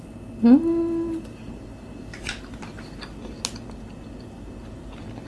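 A woman gives a short hummed "mmm", rising and then held, about a second into eating a soft strawberry-filled marshmallow. A few faint chewing and mouth clicks follow.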